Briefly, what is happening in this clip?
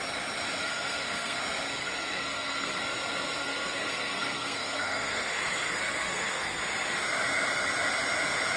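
Craft heat tool blowing a steady hiss with a faint whine from its motor, drying wet paint on the page.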